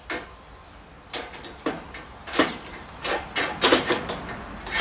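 A long metal pole knocking and clanking, about eight sharp irregular knocks, the loudest around four seconds in, as it is handled upright on a ladder.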